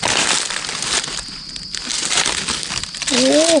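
Dry fallen leaves crackling and rustling in irregular bursts as a hand pushes through leaf litter and undergrowth. A voice breaks in near the end.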